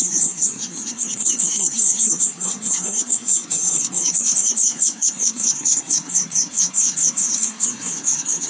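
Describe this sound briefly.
House finch nestlings begging.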